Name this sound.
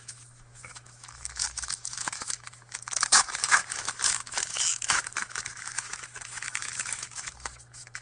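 card wrapper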